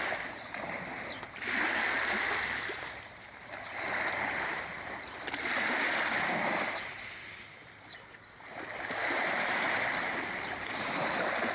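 Small sea waves washing onto a pebbly shore, rising and falling about every four seconds, with a splash near the end as a cast net lands on the water.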